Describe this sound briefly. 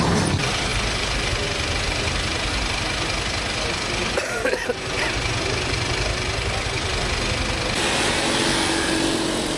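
Road traffic noise from cars and motorcycles close by, heard from a moving bicycle.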